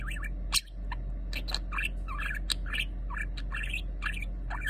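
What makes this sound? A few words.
budgerigar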